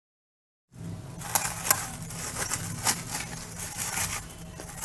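After about a second of dead silence, plastic cling film crinkling in quick crackles as hands press it down around a bowl of dough.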